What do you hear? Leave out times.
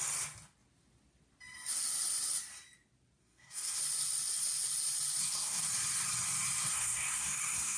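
Lego Power Functions L motor and its gear train in an RC car, whining steadily in bursts as the throttle is applied and released.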